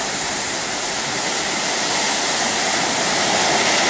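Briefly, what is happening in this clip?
Sea surf breaking and washing up in choppy waves.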